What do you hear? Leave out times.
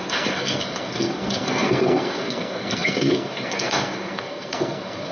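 Light, irregular metallic clicks and scrapes of steel bicycle spokes knocking against one another as a spoke is bent and threaded under the crossing spokes while lacing a wheel.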